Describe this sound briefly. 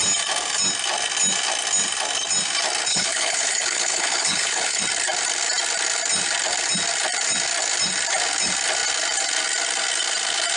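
Clockwork of a circa-1880 Gamewell weight-driven sector fire alarm box running after its hook is pulled: a sharp click as the hook releases.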